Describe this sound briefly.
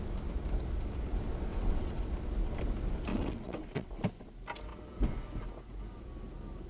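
Lexus GX470's V8 engine heard from inside the cabin, crawling through deep, crusty snow: a low running rumble.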